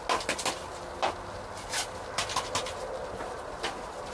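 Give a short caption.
Small black plastic plant pots being pulled apart and set down on a bench, giving irregular light clicks and knocks.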